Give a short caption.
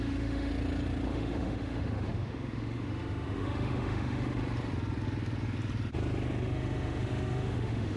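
ATV engines running steadily as the quad bikes push through dense brush, with branches and leaves scraping and clattering against them.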